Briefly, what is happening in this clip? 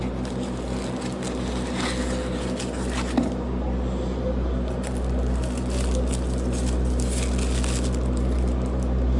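Clear plastic wrapping crinkling and rustling as a boxed collectible action figure is handled and lifted out of its foam tray.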